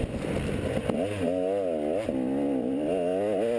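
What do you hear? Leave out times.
Motocross bike engine revving hard and easing off again and again as it is ridden through corners and straights, its pitch climbing and falling with the throttle and gear changes. A steady low wind rush is on the microphone under it.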